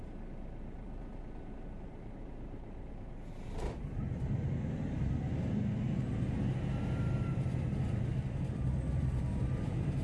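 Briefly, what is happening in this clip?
MAN NG 313 articulated city bus's engine running, heard from inside the passenger cabin with a steady low hum.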